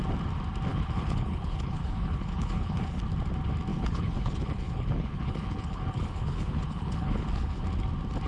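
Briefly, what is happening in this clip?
Wind rushing over a bike-mounted action camera's microphone at racing speed: a steady, heavy low rumble, with a faint steady whine and a few scattered clicks from the bike.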